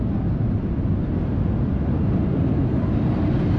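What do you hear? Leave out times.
Train moving on the tracks.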